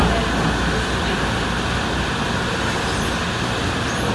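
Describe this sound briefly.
AirTrain JFK automated people-mover car running along the elevated guideway, heard from inside the car: a steady low rumble and hum of the running train.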